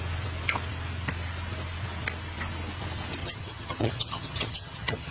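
Two people eating: scattered small clicks of chopsticks on bowls and plates, and chewing, over a steady low hum.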